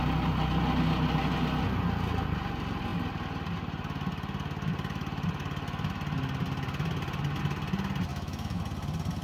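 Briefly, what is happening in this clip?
Woodland Mills HM122 portable bandsaw mill running, its gas engine at a steady speed as the band blade saws through a log.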